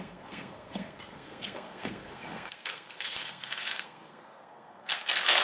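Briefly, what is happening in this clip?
Silicone spatula mixing crumbled cocoa biscuits with melted butter in a glass bowl: many small irregular scrapes and clicks.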